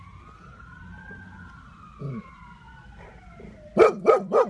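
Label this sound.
dog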